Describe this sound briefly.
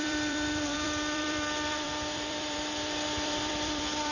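Stepcraft M.1000 CNC router running a job. The spindle spins up to a steady whine and mills a foam board with the dust-extraction vacuum going.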